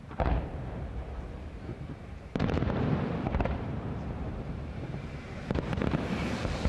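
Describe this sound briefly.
Aerial firework shells bursting, with sharp booms at uneven intervals.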